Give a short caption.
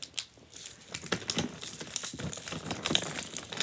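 Small foil and plastic wrappers crinkling and tearing in the hands as miniature toy packages are unwrapped, with irregular crackles and light clicks of small plastic pieces.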